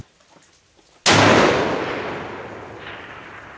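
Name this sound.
rifle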